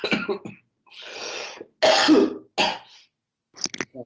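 A man coughing several times, with a breathy throat-clearing sound about a second in and the loudest cough about two seconds in, heard over a video-call microphone.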